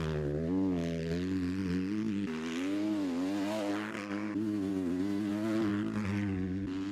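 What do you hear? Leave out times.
Kawasaki motocross bike's engine revving hard through a lap of a dirt track.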